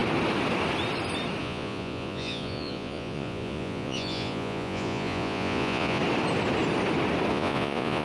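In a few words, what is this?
ocean waves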